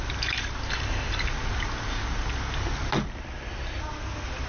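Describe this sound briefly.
A person eating South Indian food (idli, sambhar and rice): chewing and wet mouth sounds.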